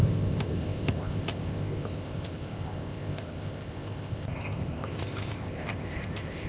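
A steady low rumble of a busy roadside setting, over which a metal spatula strikes and scrapes on a tawa in sharp clinks, about one or two a second at an uneven pace, as liver is fried.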